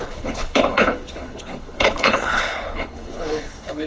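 Several light metallic clicks and knocks, two near a second in and two just after two seconds, as hands turn the Nissan S14's front wheel and suspension toward full steering lock, over a low steady hum.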